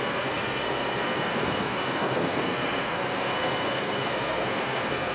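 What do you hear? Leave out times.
Heavy lifting machinery running steadily: a dense, even mechanical noise with a constant high whine over it, and a few brief louder bumps.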